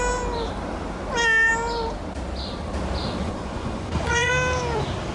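Tabby cat meowing three times, each a drawn-out meow, while watching birds through a window.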